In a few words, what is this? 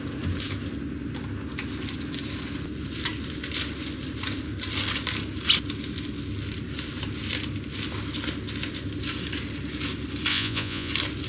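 plastic wrap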